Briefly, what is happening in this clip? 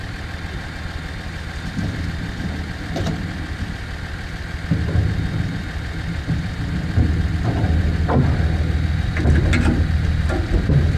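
Pickup truck engine idling steadily while it jump-starts a cold logging machine.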